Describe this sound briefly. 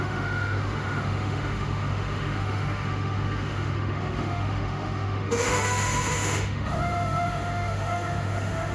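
Pizza vending machine running its mechanism after baking, moving the finished pizza into a box for dispensing.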